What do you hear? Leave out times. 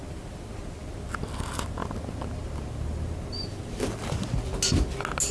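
Puppy and cat pawing and scuffling at each other on a carpet: a few soft scuffles.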